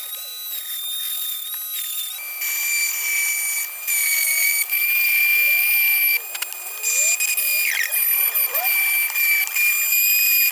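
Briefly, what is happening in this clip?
Dremel rotary tool with a pink grinding stone whining at high speed while it grinds rust off an old steel car-horn casing, with scratchy grinding noise over the whine.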